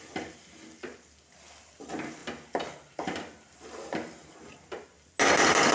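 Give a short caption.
Wooden spatula stirring and scraping okra and chilli powder around a metal pot as it fries, in a series of short strokes with some sizzling.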